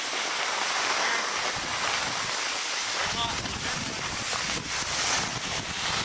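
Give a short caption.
Skis sliding over packed snow, with wind rushing across the microphone while skiing downhill.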